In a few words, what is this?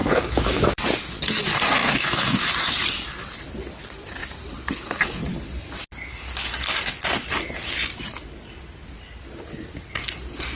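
dry leaves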